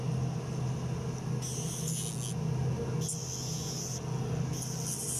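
Battery-powered rotary nail grinder running with a steady hum. Its spinning tip grinds an African grey parrot's claws in several short spells of high hiss.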